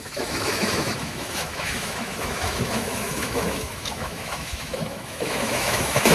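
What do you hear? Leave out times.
African elephants sloshing and splashing in a wallow of wet mud, with the occasional dull thud, over wind buffeting the microphone.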